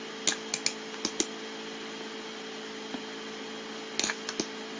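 About ten short computer input clicks, mouse buttons or keys, in small clusters, mostly in the first second and a half and again around four seconds in, over a steady low electrical hum.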